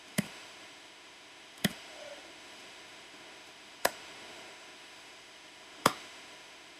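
Clicks on a laptop: four single sharp clicks about two seconds apart over a quiet room, with a short low sound near the end.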